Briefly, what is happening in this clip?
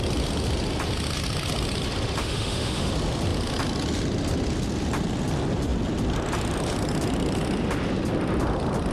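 Motorcycle engine running steadily on the move, under a constant low rumble of noise.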